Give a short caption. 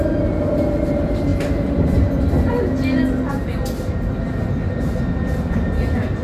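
Light-rail tram running, heard from inside the car: a steady rumble of wheels on rail, with motor whine tones that hold and slowly slide in pitch.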